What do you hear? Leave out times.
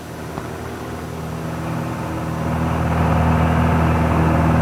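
Light single-engine airplane, a Piper PA-28 Cherokee, droning steadily in flight, engine and propeller together.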